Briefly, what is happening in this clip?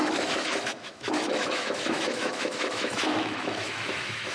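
Saxophones and percussion playing tight, percussive rhythmic patterns in sync: a dense run of short staccato strokes.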